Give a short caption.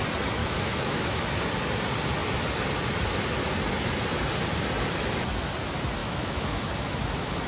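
Waterfall rushing steadily as water pours down rock ledges and between boulders into a pool.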